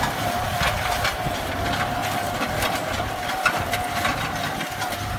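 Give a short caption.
Kubota M6040SU tractor's diesel engine running under load while pulling a disc plough through dry soil, with a steady whine over a low rumble. Irregular clicks and clanks come through it.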